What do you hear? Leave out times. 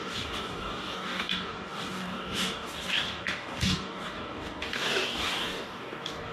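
Blue painter's tape being pulled off the roll and pressed down by hand around a plastic headlight lens: a series of short scratchy rips and rubs with a few light clicks and taps between them.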